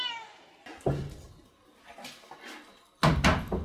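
A meow falling in pitch fades out in the first half-second. Then come wooden knocks and thumps: one about a second in, and a louder cluster near the end as the wooden grain dispenser is set against the wall and hung.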